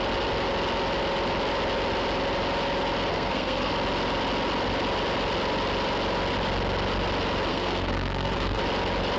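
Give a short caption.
Motorcycle engine running at a steady cruising speed under heavy wind rush on the microphone, its drone holding one pitch throughout.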